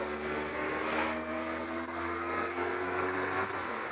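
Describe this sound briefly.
Kawasaki ZX-12R's inline-four engine pulling away from a standstill and accelerating up through the gears.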